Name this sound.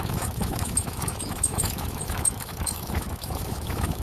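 dog footsteps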